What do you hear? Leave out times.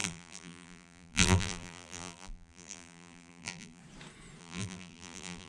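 Pliers and hands working plastic wiring connectors apart: scattered small clicks and rattles of plastic and metal.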